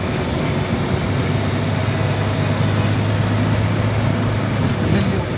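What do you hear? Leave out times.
Steady road noise of a car driving at speed on a highway, heard from inside the car: an even rush of tyre and wind noise over a constant low hum.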